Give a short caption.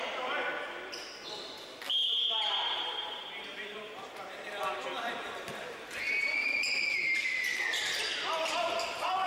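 Futsal match play in an echoing sports hall: players shouting to each other, with the ball being kicked and bouncing on the wooden court in frequent short knocks.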